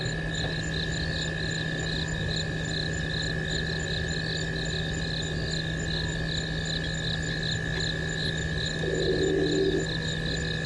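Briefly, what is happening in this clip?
Night chorus of frogs and insects at a waterhole: a steady ringing trill and a fast, even pulsing call carry on throughout over a low steady hum.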